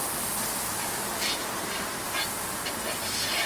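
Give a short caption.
Knife chopping on a cutting board, most likely for toast filling.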